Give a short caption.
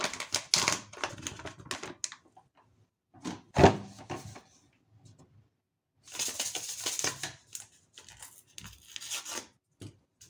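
Plastic bag of dry baking mix crinkling and rustling in bursts as it is handled and the mix is poured into a stainless-steel mixing bowl.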